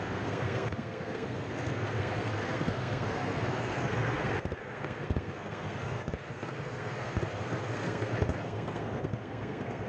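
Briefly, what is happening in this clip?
O scale model train rolling around the track: a steady rumble and clatter of its wheels and motor on the rails.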